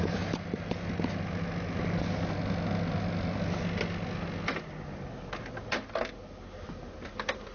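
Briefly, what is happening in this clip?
Argos Value dehumidifier running with a steady mechanical hum.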